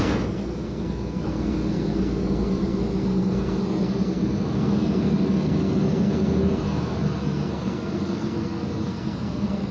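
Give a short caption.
Inside a 2010 MAN Lion's Classic city bus under way: its MAN E2876 CNG engine runs steadily under the floor while the suspension knocks and rattles. A few short sharp noises cut through.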